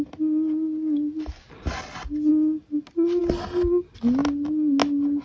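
A person humming a slow tune, a string of held notes at much the same low pitch with short breaks between them. About one and a half seconds in comes a brief rasp of floss being drawn through Aida fabric.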